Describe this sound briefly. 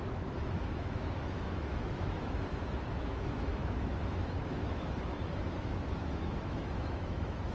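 Steady outdoor background noise: an even low rumble and hiss, with no distinct bursts.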